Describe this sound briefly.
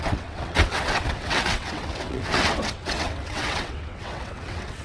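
Plastic tarp on a backyard wrestling ring rustling and scuffing in several noisy bursts as wrestlers get up and grapple on it, over a steady low rumble.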